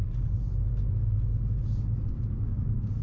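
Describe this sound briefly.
Mercedes-Benz GLA250's 2.0-litre turbocharged four-cylinder petrol engine and road noise heard on board while driving.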